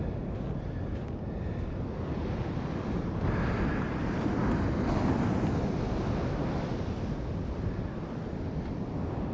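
Ocean surf breaking on a beach, with wind buffeting the microphone; the wash swells louder for a couple of seconds around the middle.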